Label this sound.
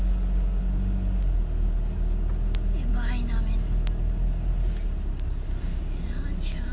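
car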